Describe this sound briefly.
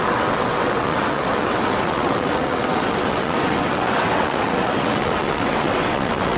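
Busy city-street traffic: a steady wash of cars and buses passing.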